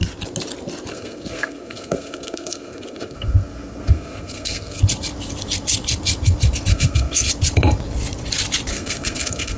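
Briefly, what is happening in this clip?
Wooden spoon working thick chili seasoning in a ceramic bowl and spreading it over perilla leaves, with gloved hands handling and stacking the leaves: a long run of small wet scrapes, clicks and rustles.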